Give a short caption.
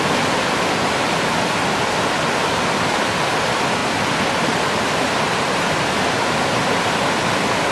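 Fast river water rushing over rapids: a steady, unbroken rush of whitewater.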